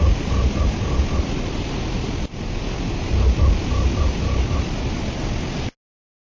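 Steady rush of water pouring over the overflowing dam, with uneven low rumbling under it. The sound stops dead about five and a half seconds in.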